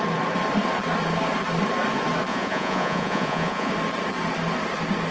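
Enduro dirt bike engine working under load as the bike climbs a muddy, rocky creek gully, its revs pulsing up and down unevenly.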